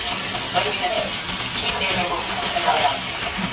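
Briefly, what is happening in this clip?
Flour-dredged cube steaks frying in hot canola oil in a skillet, a steady sizzle as they brown.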